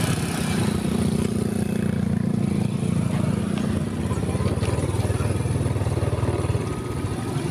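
Small motorcycle engine running steadily with a fast, even putter.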